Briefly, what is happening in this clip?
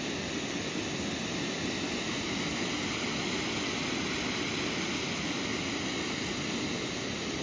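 Steady rushing of water spilling over a concrete check dam's weir crest and churning in the foamy pool below.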